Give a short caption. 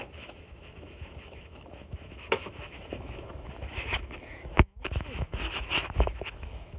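Handling noise from a phone held close and moved around: irregular rustles, scrapes and knocks.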